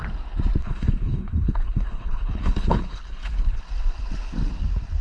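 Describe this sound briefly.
Sea water washing and splashing over a rocky ledge at the waterline, with water pouring back off the rock. Wind and water rumble unevenly on the microphone, with scattered short knocks.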